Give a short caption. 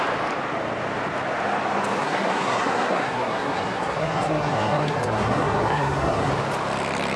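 Steady noise of road traffic, with a low hum running under it; it starts suddenly.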